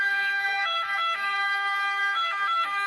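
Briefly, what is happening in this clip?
Ambulance siren sounding in two alternating tones, stepping back and forth between a higher and a lower pitch.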